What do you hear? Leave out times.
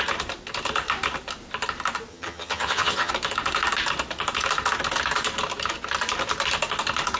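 Typing on a Krux Atax Pro RGB mechanical keyboard with stock Outemu Red linear switches.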